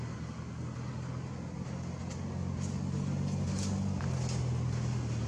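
A steady low engine hum, like a motor vehicle running nearby, swelling a little in the second half. Several short, high chirps or clicks sound over it in the middle.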